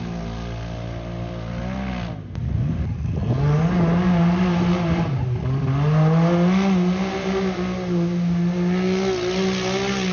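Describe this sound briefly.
Mud bog race truck's engine.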